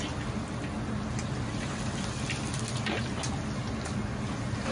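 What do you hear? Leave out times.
Hot oil ladled from a wok over a slab of braised pork belly on a perforated skimmer, pouring and splashing back into the wok with scattered crackles and pops, over a steady low hum.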